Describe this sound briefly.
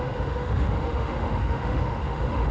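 Electric commuter train running on the rails, a continuous low rumble with a steady whine on top.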